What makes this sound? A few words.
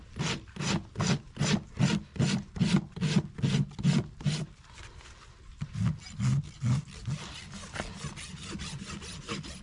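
hoof rasp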